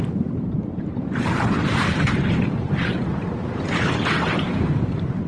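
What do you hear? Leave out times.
Wind and water noise aboard a sailing yacht under way in a swell.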